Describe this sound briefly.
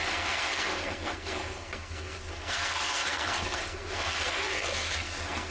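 A porous sponge loaded with thick pine-cleaner suds being squeezed and kneaded by hand, making wet squelching and fizzing foam in four slow swells.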